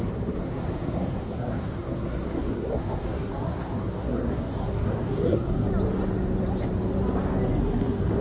Palace Park, Am Schloßpark, Berlin, Germany - 3 days of lockdown; park in bright sun, slightly less cold
Slightly less cold but not so much different from the day before. More adults exercising or walking with a friend. No planes and still few birds singing, except wood pigeons and a nuthatch. One women 'omms' softly while during her slow yoga movements. 50 meters away 3 teenage girls sit together on a bench. I watch as a police car stops and 3 officers walk across the grass to speak to them. Identity cards are checked. Verbal authority is applied and one of the girls gets up to move to a more distant seat. It's first time I've seen the coronavirus rules being enforced. Noticeable that when the police return to their car they do not keep 1.5m from each other!